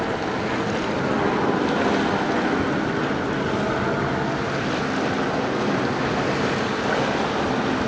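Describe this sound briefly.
Water rushing and splashing around a moving boat, with wind buffeting the microphone and a steady engine hum underneath.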